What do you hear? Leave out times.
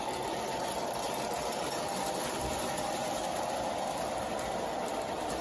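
Several O-gauge model trains running at once on three-rail track, a steady mix of wheels rolling and electric motors humming.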